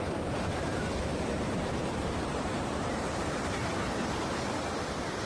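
Sea waves breaking and washing up the shore, a steady rush of surf.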